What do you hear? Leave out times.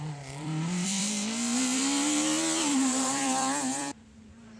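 Rally car engine revving hard as the car approaches and passes close by.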